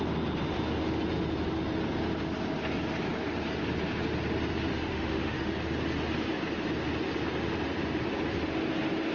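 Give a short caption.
Kubota DC-35 rice combine harvester running while harvesting: its diesel engine and the turning reel, cutter and auger make a loud, steady mechanical rumble and clatter.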